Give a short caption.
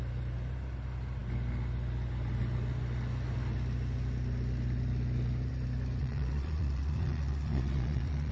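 Heavy diesel engine of earthmoving machinery running steadily at a low, even rumble, swelling slightly now and then.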